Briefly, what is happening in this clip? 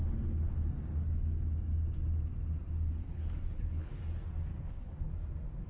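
Steady low rumble inside a moving Sarajevo cable car gondola during the ride.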